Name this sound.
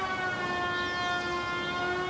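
power tool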